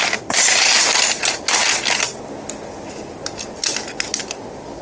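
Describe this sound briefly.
Plastic Lego bricks being handled and fitted together.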